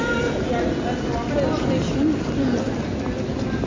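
Busy airport terminal hall ambience: people talking in the background over a steady low hum, with faint clicks.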